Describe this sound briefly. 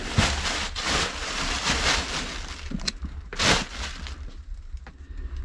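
A knife scraping and shaving bark off a branch.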